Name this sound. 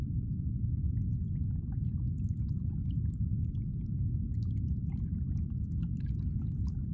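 ambient soundscape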